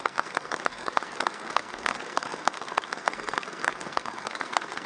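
A group of people applauding, many hand claps overlapping in a dense, steady patter.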